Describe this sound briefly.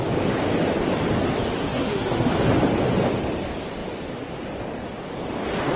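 Ocean surf breaking on a beach.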